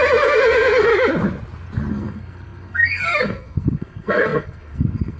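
An animal's call: one long, quavering call falling in pitch, then two shorter calls about a second and a half apart.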